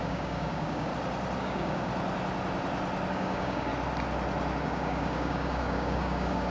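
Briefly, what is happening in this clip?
Heavy diesel vehicle engine idling steadily.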